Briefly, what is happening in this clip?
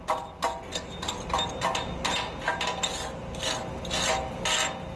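Chipping hammer knocking slag off a flux-core weld on a steel gusset plate.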